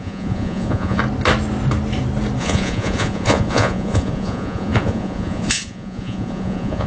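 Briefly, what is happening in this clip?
Hands handling a laptop and small tools on a work mat: three sharp clicks spread through, with fainter ticks between, over a steady low hum.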